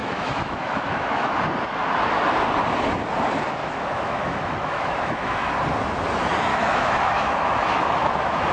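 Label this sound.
road traffic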